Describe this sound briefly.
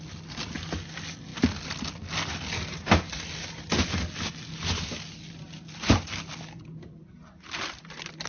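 Plastic bags crinkling and plastic food containers knocking and clunking as they are shifted about on a refrigerator shelf, with several sharp knocks over a steady low hum.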